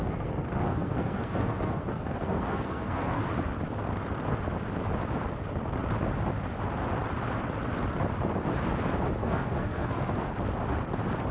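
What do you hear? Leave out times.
Wind buffeting the microphone of a camera on a moving bicycle, a dense gusty rush.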